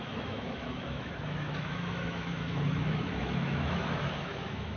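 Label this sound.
hair clipper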